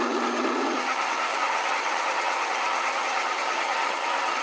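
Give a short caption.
Metal lathe running, turning down an aluminum bar, with a steady whine from its motor and gears.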